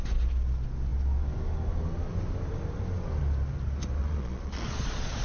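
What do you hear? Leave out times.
Low rumble of a motor vehicle running nearby.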